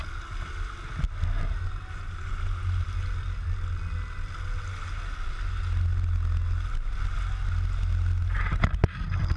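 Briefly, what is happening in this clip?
Steady low rumble of a fishing boat at sea, its engine running with water washing along the hull.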